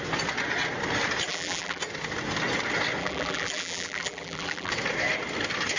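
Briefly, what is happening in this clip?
Rotary premade-pouch packing machine running at its filling station: a steady mechanical clatter and hiss.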